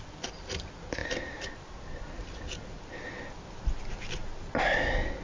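Fillet knife slicing and scraping along a redfish's rib bones and backbone, with scattered small clicks and scrapes as the fillet is worked free. A short, louder breathy rasp about four and a half seconds in.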